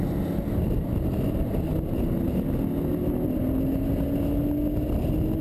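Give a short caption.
Acura TL Type-S's V6 accelerating hard out of a corner.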